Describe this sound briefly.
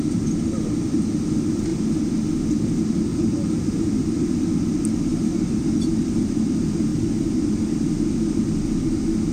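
Cabin noise of a Boeing 777-200LR on its takeoff roll: the GE90 engines run at high thrust under a steady low rumble from the runway.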